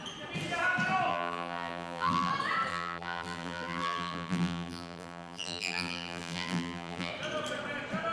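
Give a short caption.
Indoor floorball game sounds echoing in a sports hall: players' shouts and calls, with the knocks of sticks striking the plastic ball and the floor.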